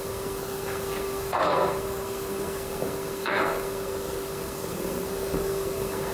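Two brief knocks about two seconds apart as a tractor snowblower on a wheeled steel dolly is gripped and pushed across a concrete floor; the first knock is the louder. A faint steady hum runs underneath.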